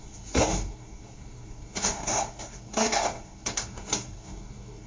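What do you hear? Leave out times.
Irregular clicks, taps and clatter of hard plastic parts being handled while an RC catamaran's hull is taken apart: wiring and small parts pulled about and a screwdriver worked on the hull screws.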